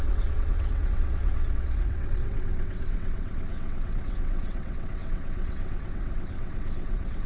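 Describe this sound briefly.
VW Golf 6 1.6 TDI four-cylinder turbodiesel idling steadily on a cold start in sub-zero weather.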